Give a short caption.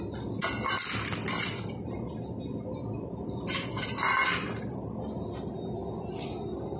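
A stainless steel cat bowl clattering and scraping on a hard stone floor as kittens push it around, in two bursts.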